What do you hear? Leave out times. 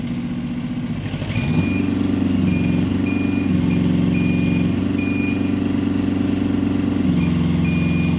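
Platform Basket Spider 18.90 Pro tracked spider lift running under remote control, its power unit and hydraulics droning steadily as the boom is raised. A high motion-alarm beep repeats at a regular pace over the drone.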